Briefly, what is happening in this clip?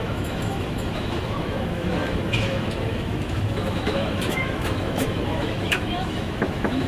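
Bicycle with a front carrier rack rattling over cobblestones against a steady street rumble.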